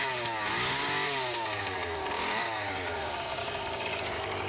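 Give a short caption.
80cc two-stroke bicycle engine running loud, idling steadily.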